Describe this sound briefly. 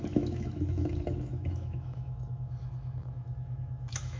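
Toilet flushing.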